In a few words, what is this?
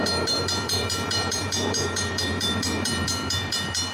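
railroad crossing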